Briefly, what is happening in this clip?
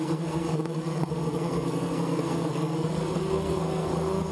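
Blade 350 QX quadcopter's four brushless motors and propellers whirring steadily in flight, close up from its onboard camera.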